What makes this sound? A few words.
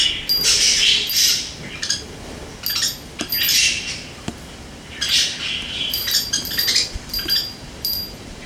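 budgerigar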